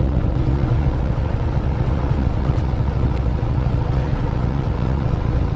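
Fishing boat's engine running with a steady low drone, under a constant wash of wind and water noise.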